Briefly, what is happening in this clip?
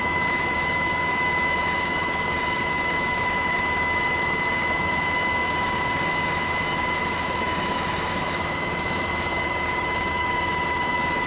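Steady helicopter cabin noise: a constant turbine and gearbox whine over an even rushing rumble.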